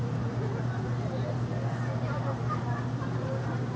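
A steady low hum with indistinct background chatter of people throughout; nobody speaks clearly.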